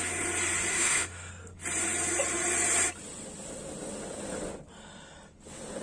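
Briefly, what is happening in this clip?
Someone blowing hard into the firewood of a clay chulha to make it catch.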